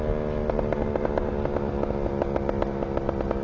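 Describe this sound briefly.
Honda Sonic 150R single-cylinder four-stroke motorcycle running at steady part throttle.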